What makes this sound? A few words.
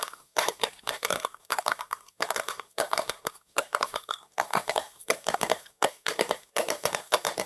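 fingernail tapping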